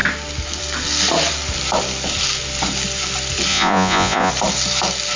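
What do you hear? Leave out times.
A spatula stirring and scraping mashed potato into spiced onions frying in oil in a pan, over a light steady sizzle.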